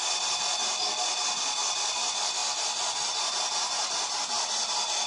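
Steady background hiss of a quiet room, with a faint high steady whine running through it and no distinct sounds.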